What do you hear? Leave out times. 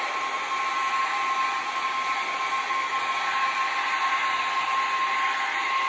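Electric heat gun running steadily, blowing hot air over wet epoxy resin: a constant high whine over rushing air.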